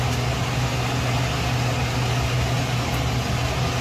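Steady low hum with an even hiss over it, unbroken throughout: onions and ginger-garlic paste frying in oil in the biryani pot, over a constant machine-like drone.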